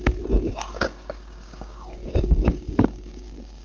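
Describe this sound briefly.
Two clusters of loud knocks and rubbing.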